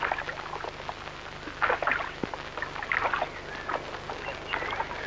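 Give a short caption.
Canoe paddles dipping into canal water and pulling through it, a string of irregular splashes with a few stronger strokes.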